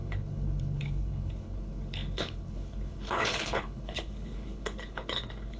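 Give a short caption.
Hands working a rubber tyre and foam insert onto a chrome RC truck wheel: scattered light clicks and clinks of the wheel being handled, with a few longer scraping, rubbing bursts.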